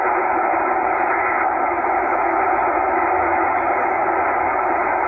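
Steady shortwave static hissing from a Tecsun H-501X receiver in upper sideband as it is tuned across the 9 MHz aeronautical band, with no station coming through. The hiss stops sharply above about 2.5 kHz, at the edge of the sideband filter.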